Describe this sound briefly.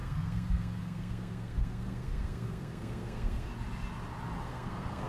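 Wind of about 16 mph rustling palm fronds and rumbling on the microphone.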